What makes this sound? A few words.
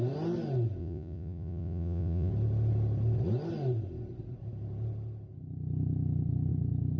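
motorcycle exhaust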